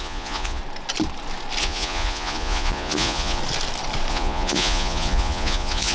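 Woody English ivy stems being cracked and broken off a tree: a handful of sharp snaps, a second or two apart.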